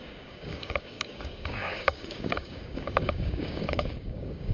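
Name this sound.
footsteps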